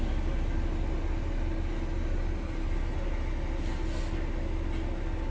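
Diesel tractor engine running steadily with a low rumble as it pulls a tipping trolley of manure across soft ground. The sound drops out for an instant near the end.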